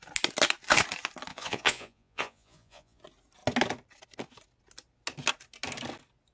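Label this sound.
packaging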